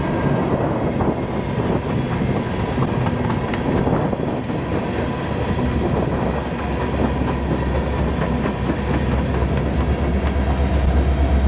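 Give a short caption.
Empty coal hopper cars rolling past at speed, a steady rumble with fast clicking of steel wheels on the rails.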